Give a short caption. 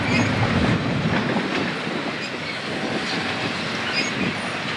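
Double-stack intermodal freight train's container cars rolling past, steel wheels clacking and rumbling over the rail with a steady din.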